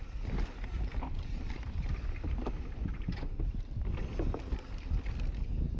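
Yeti trail bike descending a dirt trail at speed: wind buffeting the camera microphone, with tyres rolling over the dirt and scattered rattles and clicks from the bike.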